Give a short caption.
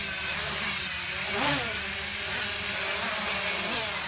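MJX Bugs 3 quadcopter's brushless motors and propellers whining in flight, the pitch drifting up and down as it manoeuvres.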